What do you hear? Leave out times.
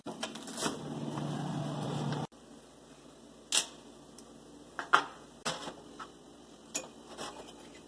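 Metal spoon clinking and tapping against a ceramic mug, a dozen or so sharp knocks spread out, with the spoon set down on a steel drainboard.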